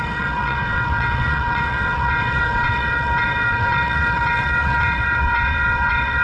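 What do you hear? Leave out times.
Coaster commuter train rolling away from the station.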